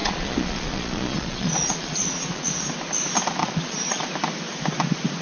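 A small bird gives five quick, high-pitched chirps, about two a second, starting about one and a half seconds in, over a faint patter of water.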